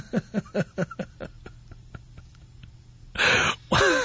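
Laughter: a run of short 'ha' pulses, about five a second, fading out over roughly two and a half seconds, followed near the end by a sharp breath in and a short voiced sound.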